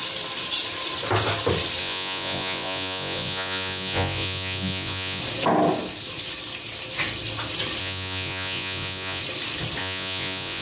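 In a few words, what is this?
frying fish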